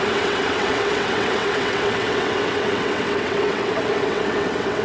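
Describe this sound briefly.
Winch motor of an open cable lift running steadily with a constant hum as the lift car is lowered down the crater shaft.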